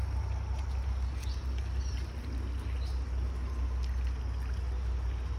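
Outdoor noise beside a shallow rocky creek: a steady low rumble under the running water's hiss, with a few faint high chirps.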